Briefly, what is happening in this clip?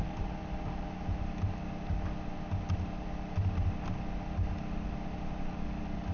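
Steady electrical hum at several fixed pitches, with a few scattered keystrokes on a computer keyboard.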